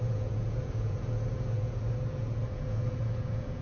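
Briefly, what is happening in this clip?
Heavy farm machinery running steadily during peanut harvesting: a tractor engine and peanut combine at work, an even low drone with a faint steady hum above it.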